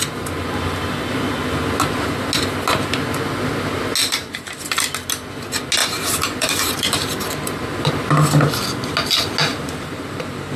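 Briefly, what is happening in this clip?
A spoon scraping and tapping against a mixer jar and a glass bowl as thick ground tomato chutney is spooned out.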